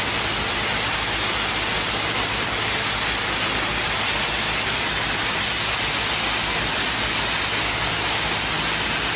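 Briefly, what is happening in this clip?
Pressure-washer wand spraying water into the pile of a soapy wool rug: a steady, even hiss of water spray, with a faint low hum underneath.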